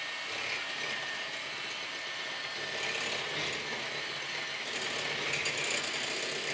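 Electric hand mixer running steadily, its beaters whirring through cake batter in a glass bowl.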